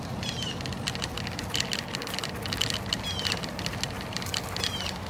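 Bicycle tyres crunching along a dirt and gravel track with a steady low rumble. A bird gives a short downward-slurred call three times.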